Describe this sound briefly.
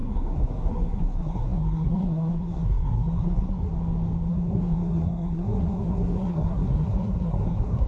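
Fiat Stilo Abarth's 2.4-litre five-cylinder engine pulling hard on track.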